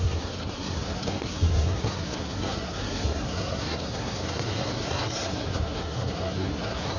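Heavy rain pounding on a car's roof and windshield, heard inside the moving car as a steady, dense hiss.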